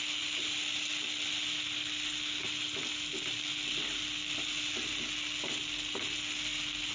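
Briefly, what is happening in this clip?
Diced potatoes frying in oil in a non-stick pan on a low flame.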